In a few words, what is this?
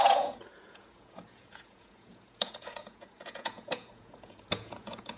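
lathe motor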